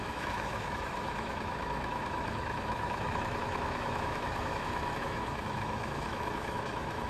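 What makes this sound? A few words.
truck engine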